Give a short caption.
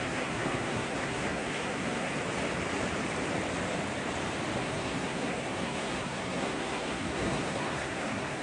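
A flood-swollen river rushing over rocks and rapids in a steady, unbroken wash of water noise.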